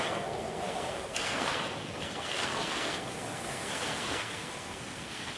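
Footsteps crunching on beach gravel, a few irregular steps, over wind and waves lapping the shore.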